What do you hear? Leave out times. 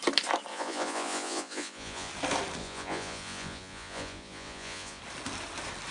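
Foil-faced pipe insulation crinkling and rustling as it is handled.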